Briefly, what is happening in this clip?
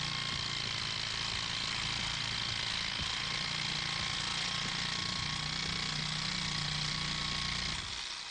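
Electric drill driving a homemade reciprocating-saw attachment, its blade sawing back and forth through a thin strip of wood clamped in a vise: a loud, steady mechanical rattle with a high motor whine.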